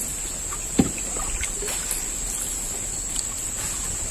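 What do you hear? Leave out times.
Canoe being paddled through still water: faint splashes of the paddle and knocks against the hull.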